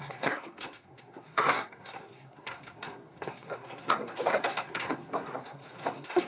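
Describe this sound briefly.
Repeated knocks, clatter and creaking of a slatted wooden shipping crate being dismantled by hand, its slats and side panels pulled free, with a few squeaks along the way.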